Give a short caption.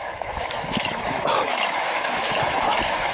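A large hoofed animal stamping and splashing through shallow water, giving a series of uneven, sharp splashy strikes.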